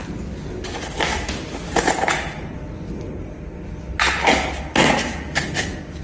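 Plastic pomade jar and its lid being handled by gloved hands: a string of sharp clicks and knocks, a few in the first half and a louder cluster from about three and a half seconds in.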